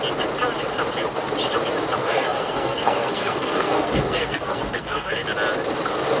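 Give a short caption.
Voices talking inside a moving car, over steady road and rain noise in the cabin.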